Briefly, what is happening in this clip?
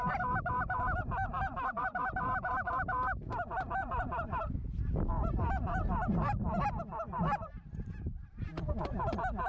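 A flock of cackling geese calling together: many overlapping honks and yelps in a dense, continuous chorus.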